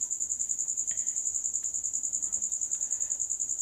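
A cricket trilling steadily and faintly: a high, evenly pulsing tone of about a dozen pulses a second.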